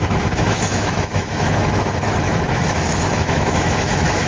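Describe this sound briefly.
Volkswagen Beetle's air-cooled flat-four engine running under load on a rough dirt track, heard from inside the cabin.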